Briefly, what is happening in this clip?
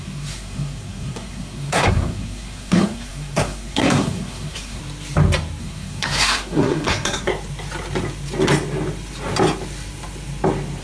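Metal kitchen utensils clinking and knocking: a flat spatula on an iron tawa and steel pot lids and pans handled on a gas stove. The knocks come irregularly over a steady low hum.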